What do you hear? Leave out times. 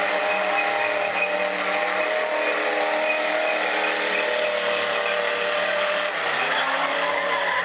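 Several demolition-derby cars' engines revving hard together, their pitch rising and falling as they drive and ram, over the noise of spinning tyres. Now and then metal bodies crash together.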